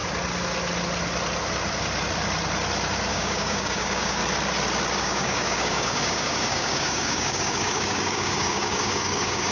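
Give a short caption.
2007 Sterling dump truck's diesel engine idling steadily with the hood up, a little louder as the microphone passes close to the engine bay.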